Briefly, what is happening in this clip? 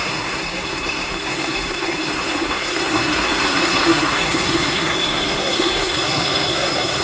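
Steady helicopter cabin noise: the engine and rotor drone with a constant hum and rushing hiss, heard from inside the aircraft.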